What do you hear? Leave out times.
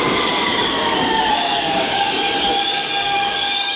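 New York City subway train pulling in alongside the platform: the rumble of wheels on rails builds up, with several whining tones sliding steadily down in pitch as the train slows.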